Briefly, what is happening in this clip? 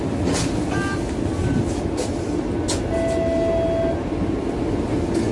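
Cabin noise inside a Bombardier Flexity Outlook low-floor streetcar.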